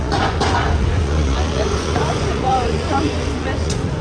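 City street ambience at night: a steady low rumble of traffic under snatches of passers-by talking. Two short knocks come just after the start.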